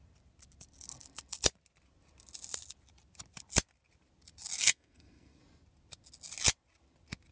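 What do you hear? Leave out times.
A basketball trading-card pack wrapper being torn open with a long crinkling rip.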